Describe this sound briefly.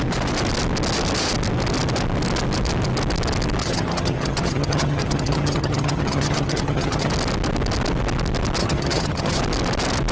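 Loud, steady rush of wind over the microphone on a Harley-Davidson motorcycle cruising at highway speed, with the engine's steady drone underneath.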